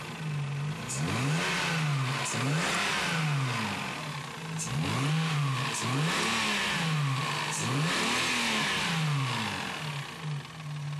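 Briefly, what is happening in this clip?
Mazda 323F Lantis's 2.0-litre KF-ZE V6 idling steadily.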